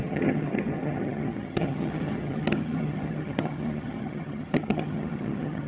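Aerial firework shells bursting in a salute: a loud bang at the start, then five sharp cracks spaced about a second apart, two of them close together near the end, over a rolling rumble of echoes that slowly fades.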